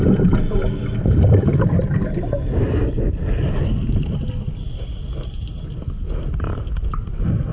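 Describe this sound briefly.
Muffled underwater rumble and gurgling water heard through a submerged camera, with scattered light scrapes and knocks.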